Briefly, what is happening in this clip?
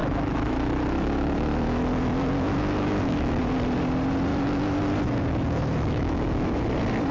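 Suzuki LT-Z400 QuadSport quad's single-cylinder four-stroke engine running hard and loud, close up, revving up and down again and again as the throttle is worked.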